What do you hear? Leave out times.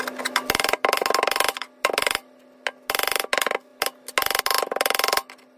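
Kitchen knife cutting raw rockfish into small pieces on a plastic cutting board: light, irregular taps.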